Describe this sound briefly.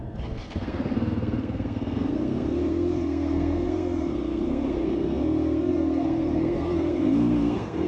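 Single-cylinder four-stroke engine of a KTM 250 EXC-F dirt bike running at low revs as the bike creeps forward.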